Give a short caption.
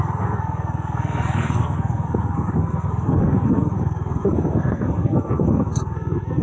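Motorcycle engine running steadily at cruising speed, with road and wind noise.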